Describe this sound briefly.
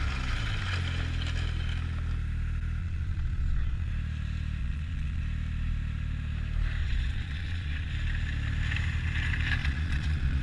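Snowmobile engine under way, its pitch rising and falling with the throttle.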